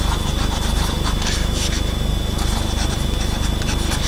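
Steel stub nib of a TWSBI 540 fountain pen writing on lined paper: faint, irregular scratches of the pen strokes over a steady low hum.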